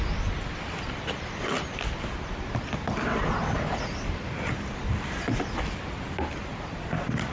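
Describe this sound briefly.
Cardboard box being handled and opened by hand: scattered knocks, scrapes and rustles of the cardboard and its flaps.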